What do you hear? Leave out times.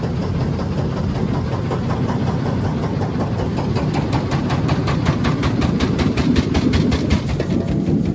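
Grain bin auger running loudly, with grain pouring through the floor well into the turning flighting: a dense, steady mechanical rattle and rush.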